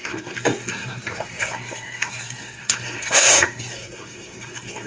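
A pig and a puppy feeding on cabbage leaves on a concrete floor: scattered chewing and snuffling clicks, and one short, loud, breathy snort about three and a half seconds in.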